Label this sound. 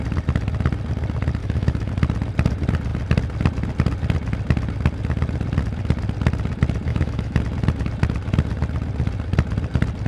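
motorcycle exhaust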